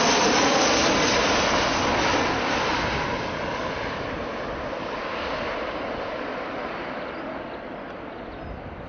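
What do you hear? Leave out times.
Airliner on landing approach passing low overhead.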